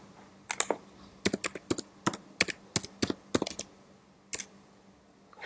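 Typing on a computer keyboard: a string of light, sharp key clicks in uneven quick runs, then one last click after a pause.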